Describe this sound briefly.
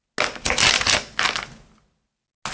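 Pages of a small book being riffled and handled in separate takes.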